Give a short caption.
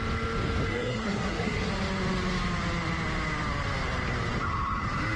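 Junior Rotax Max two-stroke kart engine running at racing speed. Its revs climb and fall again and again.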